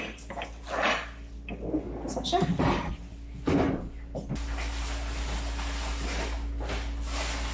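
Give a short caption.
Kitchen work at the counter.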